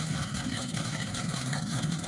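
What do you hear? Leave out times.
Chrysler FirePower 331 cu in first-generation Hemi V8, fed by several carburetors, starting cold on a run stand.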